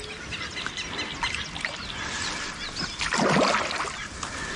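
Large traíra (wolf fish) thrashing on the line at the surface close to the bank: two short splashes, one near the middle and a smaller one near the end.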